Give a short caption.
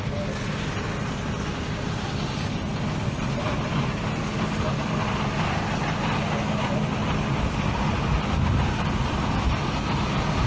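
Fire engine running steadily at pumping speed, feeding the hose streams, with people's voices over it.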